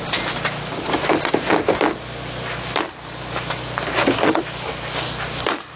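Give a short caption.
Ice hockey shots.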